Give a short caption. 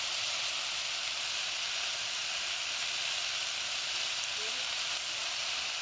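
Chunks of meat sizzling in hot oil in a non-stick frying pan, a steady frying hiss.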